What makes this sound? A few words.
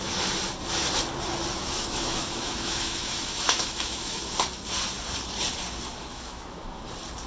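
packing insulation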